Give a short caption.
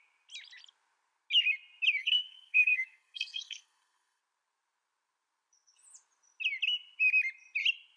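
American robin singing.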